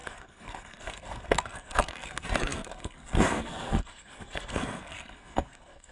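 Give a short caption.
Wild boar at a trail camera, nosing and pushing against it: irregular close knocks, clicks and scrapes on the camera housing, several sharp knocks standing out.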